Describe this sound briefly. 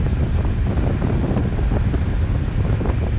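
Wind buffeting the microphone of a camera riding on a road bike descending at speed: a steady, loud rush, heaviest in the low end.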